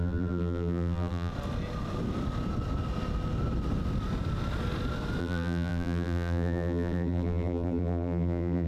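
Heavy wind buffeting on a helmet-mounted lav mic while riding a KTM 390 motorcycle, over its single-cylinder engine running. A thin whine drifts slowly up in pitch, peaks about seven and a half seconds in, then falls back.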